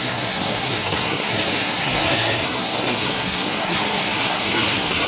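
Waterfall: a steady, loud rush of water cascading over rocks.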